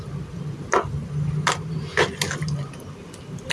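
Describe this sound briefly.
Thin, brittle flakes being snapped and crushed by hand in a cardboard box.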